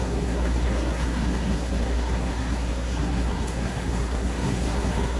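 Steady kitchen background noise: a constant low hum with an even hiss over it, unchanging throughout.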